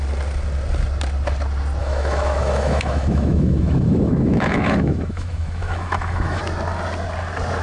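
Skateboard wheels rolling and carving across a concrete bowl, with a few sharp clacks and a louder rush of rolling about four seconds in, over a steady low rumble.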